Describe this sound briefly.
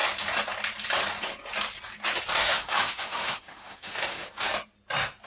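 Plastic biscuit packet crinkling and rustling in short, irregular crackles as biscuits are taken out, with light taps as they are laid in a glass bowl.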